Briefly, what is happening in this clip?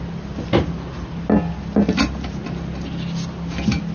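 Small hard objects clinking and knocking as they are handled.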